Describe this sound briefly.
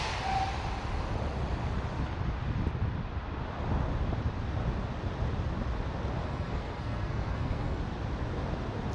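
Wind buffeting the microphone of a camera on a moving bicycle, over steady traffic and road noise.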